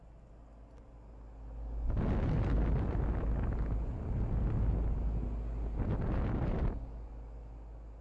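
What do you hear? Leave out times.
Goodman heat pump outdoor unit with a Copeland scroll compressor running in cooling mode, a steady hum.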